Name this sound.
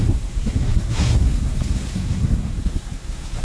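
wind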